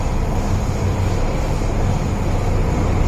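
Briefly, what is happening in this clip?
MTR M-Train electric metro train running, heard from inside the carriage: a steady rumble of wheels on rails over a low, even hum.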